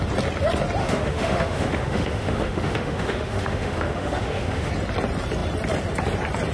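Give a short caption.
Many feet pounding on a paved street as a column of uniformed police runs in formation, with voices in the background.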